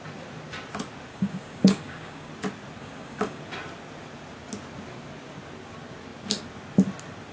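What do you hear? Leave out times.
Pink slime with lipstick mixed in, stretched and pressed by hand, making irregular sticky clicks and pops.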